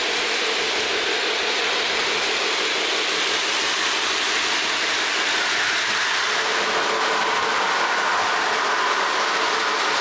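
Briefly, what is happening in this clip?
Lionel electric toy train running on its metal track: a steady motor hum with the rumble of wheels on the rails.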